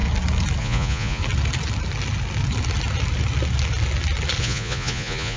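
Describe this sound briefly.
Chicken wings sizzling and crackling on a wire grill over charcoal, with scattered clicks of metal tongs against the grate.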